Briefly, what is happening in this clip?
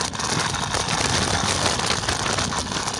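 Scooter rolling along a concrete sidewalk: a loud, steady rattle and rumble from the wheels and frame that drowns everything else.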